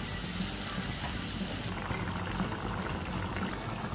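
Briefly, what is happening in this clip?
Chicken curry sizzling in a pan with water just added, stirred with a spatula.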